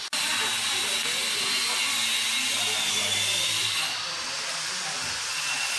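A power tool running steadily with a high, slightly wavering whine. It starts abruptly about half a second in and cuts off abruptly just before the end.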